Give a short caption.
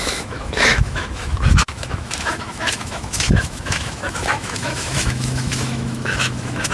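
Dogs panting and snapping at food held out to them.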